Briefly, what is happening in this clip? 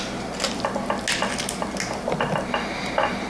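Tostitos tortilla chips crunching and clicking as they are scooped through dip in a bowl and bitten, in scattered sharp crackles.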